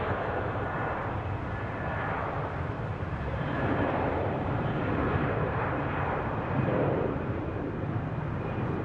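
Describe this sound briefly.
Airbus A319's CFM56 jet engines running loud, a roar with a faint high fan whine that swells and eases in waves.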